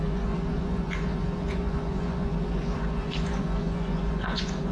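Close-up wet mouth sounds of a person chewing food: a few short smacking clicks, loudest a little after four seconds, over a steady low hum.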